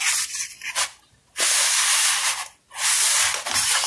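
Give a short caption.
Glossy photobook pages rustling as they are turned and handled.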